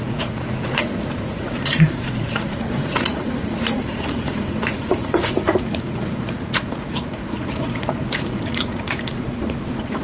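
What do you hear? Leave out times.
Close-miked chewing and biting as two people eat chicken burgers, with many irregular wet mouth clicks and smacks. A faint steady low hum runs underneath.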